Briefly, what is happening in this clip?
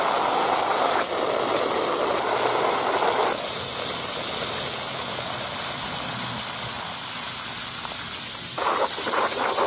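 Garden hose spray nozzle blasting a jet of water onto an iPad on wet pavement: a steady hissing spray and splatter whose tone shifts a few times as the jet moves.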